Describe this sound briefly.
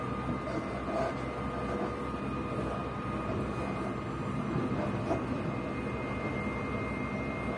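Inside an electric passenger train running at speed: a steady rumble of wheels on the rails with a constant high-pitched whine, and a couple of sharp knocks from the track.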